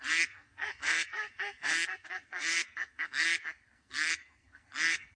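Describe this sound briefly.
Ducks quacking.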